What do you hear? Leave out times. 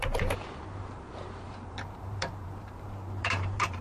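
Sharp metallic clicks of a wrench working a nut on the battery hold-down bracket.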